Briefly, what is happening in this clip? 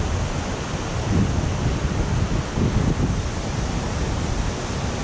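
Steady rush of river water, with wind buffeting the microphone in uneven low gusts.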